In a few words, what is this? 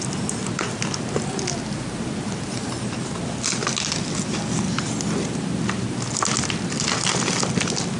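plastic bottle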